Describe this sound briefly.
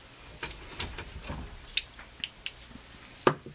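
Scattered clicks and knocks from a 1948 Philco console's record changer as its platter and mechanism are worked by hand.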